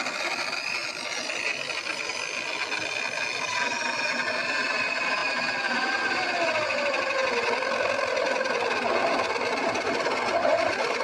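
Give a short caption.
Power tool spinning a large boring bit into a clamped wooden block, cutting a hole. The motor's pitch repeatedly dips and recovers as the bit bites into the wood.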